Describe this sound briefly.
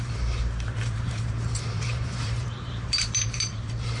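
Steel differential cage and gears handled in the hands.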